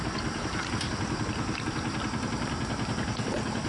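Wood and charcoal fire in a camping fire grill crackling, with sharp scattered pops over a steady low rumble.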